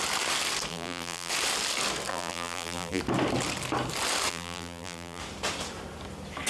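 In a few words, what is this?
plastic bag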